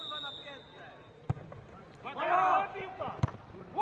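A referee's whistle blown once, one steady high note about a second long, followed by players' shouts and sharp thuds of a football being kicked, the loudest one near the end.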